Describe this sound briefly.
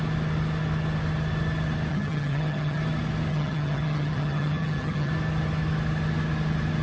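Cabin noise of a 1962 Hiller UH-12E helicopter in flight: its Lycoming VO-540 six-cylinder piston engine and rotor running steadily, with a strong low drone under a constant wash of noise.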